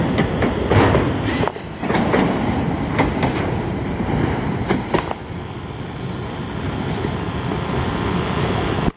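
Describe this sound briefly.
Freight train of CSX autorack cars rolling past close by, its steel wheels clicking rhythmically over rail joints, with wind buffeting the microphone.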